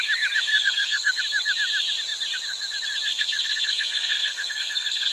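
Wildlife ambience: a rapid run of short, repeated chirps, about seven a second, over a steady, high-pitched insect drone.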